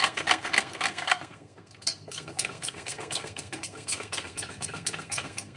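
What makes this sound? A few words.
fork whisking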